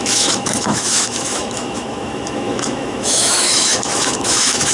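Printed paper sheets rustling and a steel ruler set down with a few light clicks, then a craft knife drawn along the ruler, slicing through the paper on a cutting mat with a hissing scrape lasting under a second about three seconds in.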